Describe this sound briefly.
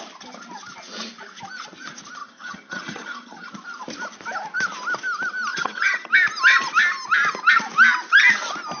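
Greyhound puppies whimpering and squealing: a near-continuous run of short, high-pitched squeaks from several pups at once.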